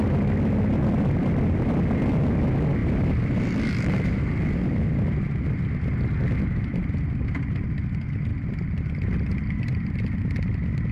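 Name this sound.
motorcycle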